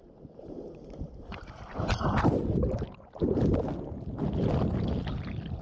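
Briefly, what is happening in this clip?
Seawater sloshing and splashing around a camera held at the surface of the surf.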